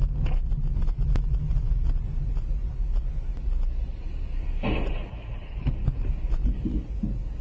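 Steady low rumble of a moving car picked up by its dashcam, with a few sharp clicks and a short burst of hissing noise about five seconds in.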